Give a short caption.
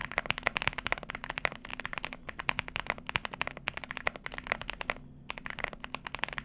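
Fast continuous typing on a Wuque Studio Promise87 custom mechanical keyboard, built with stock-lubed WS Aurora Clear switches, lubed WS Aurora stabilizers, a PC plate, PORON foam and WS GR PBT keycaps: a dense stream of keystroke clacks with a bubbly sound, pausing briefly a few times.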